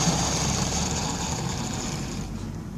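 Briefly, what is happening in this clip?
OO-gauge model locomotive (a Mainline BR Class 56) running on the layout.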